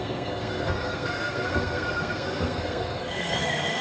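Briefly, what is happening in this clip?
Metal lathe turning a steel gear blank.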